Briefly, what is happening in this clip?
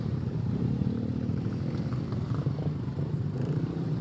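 A group of scooters and small motorcycles riding past at low speed, engines running steadily.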